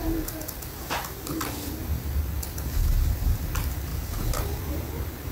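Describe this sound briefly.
A handful of faint, scattered clicks from a computer keyboard and mouse over near silence.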